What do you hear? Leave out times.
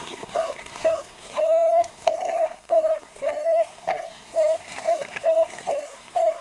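Beagles baying on a running rabbit's scent trail.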